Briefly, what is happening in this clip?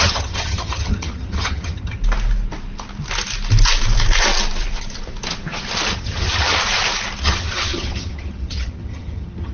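Foil wrappers of 2022-23 Upper Deck Ice hockey card packs being torn open and crinkled while cards are handled, in several separate bursts of crackling.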